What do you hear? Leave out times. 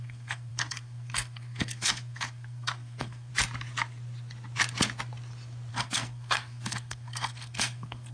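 Paintballs being pushed one by one into a clear plastic Helix paintball magazine.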